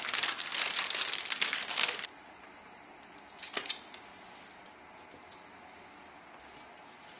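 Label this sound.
plastic wrapping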